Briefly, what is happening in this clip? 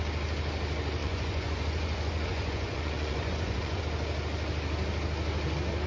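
An engine running steadily, a low even hum with a fast regular pulse that does not change.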